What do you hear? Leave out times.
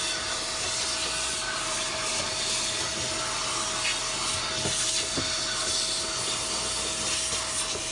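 JK-2 multi-function electric vacuum cleaner switched on and running steadily with a constant whine and rushing suction, its narrow crevice tip rubbing along the inside of a washing machine tub.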